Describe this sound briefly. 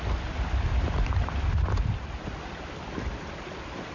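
Mountain stream rushing steadily.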